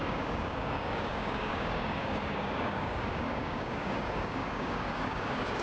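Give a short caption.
Heavy lorries passing, diesel engines and tyres running steadily.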